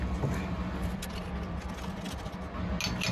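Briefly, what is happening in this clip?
Steel hand tools clinking against a milling table's handwheel and leadscrew nut: a few light clicks.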